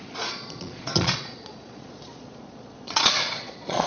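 Chrome wire basket shelf clinking and rattling against the steel shelving poles as it is handled, in several short bursts, the loudest about three seconds in.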